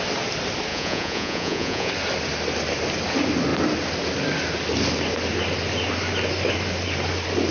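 Sheep eating green fodder at metal troughs: a steady rustling haze with a few faint clicks.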